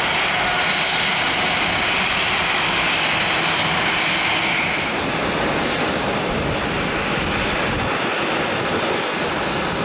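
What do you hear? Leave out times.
Airbus A320 jet engines running at low power: a steady high whine over a broad rumble.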